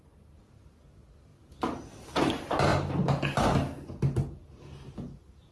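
Knocks and clatter of objects being handled and set down, starting about one and a half seconds in; the two sharpest knocks come close together in the middle, then a few lighter ones die away.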